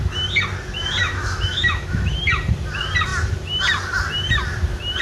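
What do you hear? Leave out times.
Golden eagle calling.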